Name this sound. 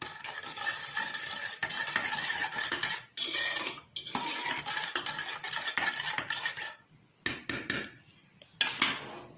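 metal bowl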